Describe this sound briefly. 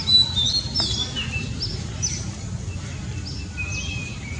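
Small birds chirping, with many short, quick, sharply gliding calls in close succession, over a low steady rumble.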